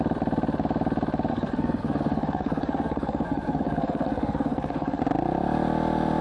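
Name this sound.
motorcycle engine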